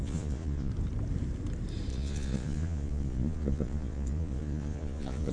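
Wind buffeting the camera microphone, a steady low rumble, with a few faint ticks.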